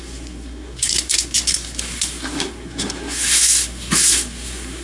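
Plastic parts of a Transformers Astrotrain action figure being handled and fitted into place: a quick run of small clicks about a second in, a single click a moment later, then a couple of short scraping rubs of plastic on plastic.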